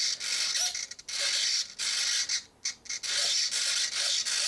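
Small RC model servos whirring in repeated bursts of about a second, with short pauses between, as they drive the elevator and ailerons back and forth.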